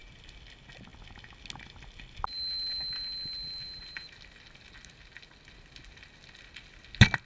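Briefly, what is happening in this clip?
Dive watch alarm beeping underwater.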